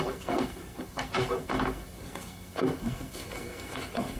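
Screwdriver turning cam-lock fasteners inside an IKEA KULLEN chest of drawers, clicking and knocking against the panels in a string of irregular clicks and knocks as the top is locked down.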